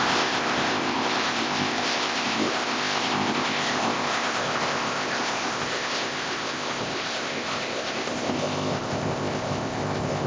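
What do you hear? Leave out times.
Ocean surf breaking and washing over shoreline rocks: a steady, loud rush of water.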